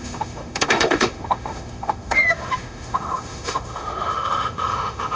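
Backyard chickens clucking softly around the listener, with a few sharp knocks about half a second in.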